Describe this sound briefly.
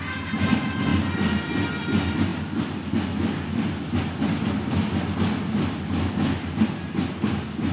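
Parade drums beating in a dense, rolling rhythm.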